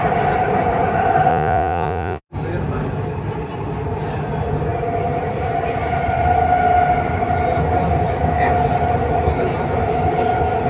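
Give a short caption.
Dubai Metro train running at speed, heard from inside the carriage.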